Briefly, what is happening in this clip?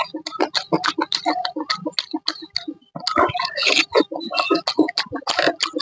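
Close-up eating sounds of a person eating by hand: chewing and lip-smacking, a rapid, uneven run of wet mouth clicks with a couple of short pauses.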